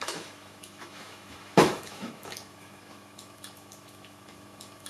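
A person chewing a small piece of snack food: soft wet mouth clicks and squelches, with one louder sharp click about two seconds in.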